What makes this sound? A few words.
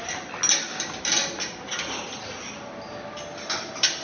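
metal clanks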